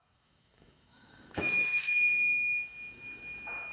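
A small bell struck once about one and a half seconds in, ringing with a clear high tone that fades away over about two seconds.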